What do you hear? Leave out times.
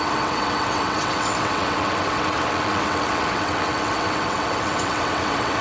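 Diesel machinery of a rail-pickup work train running steadily.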